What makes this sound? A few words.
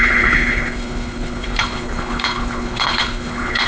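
iPod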